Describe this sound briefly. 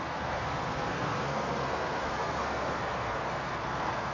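Steady outdoor background noise with a low hum underneath, like a distant traffic rumble.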